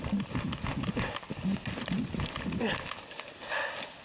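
A man laughing in short, breathy bursts, ending in a louder laugh and a 'yeah' near the end, with scattered clicks and knocks from movement in the snow. No engine is running.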